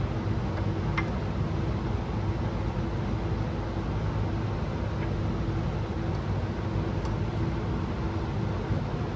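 Steady hum and hiss of workshop room noise, with a few faint light clicks of metal parts as a camshaft is handled and set into the cylinder head.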